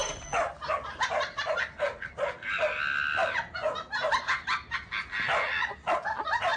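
Dog barking in a rapid run of short, high yaps, about three to four a second, with a higher drawn-out whine for about a second around two and a half seconds in.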